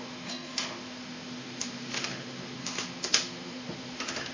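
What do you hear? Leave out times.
Metal tools and engine parts clicking and clinking irregularly as a Honda GX120's cylinder head and rocker arms are worked on by hand, over a steady low hum.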